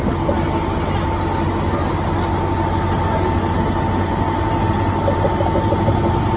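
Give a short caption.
Fire trucks' diesel engines idling steadily, with a faint steady high whine over them for most of the time.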